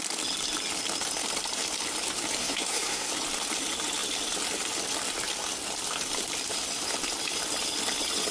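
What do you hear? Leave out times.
Soft, steady rain falling on foliage, with many small drops ticking.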